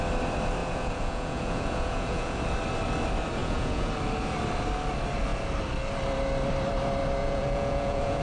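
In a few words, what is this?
motorcycle engine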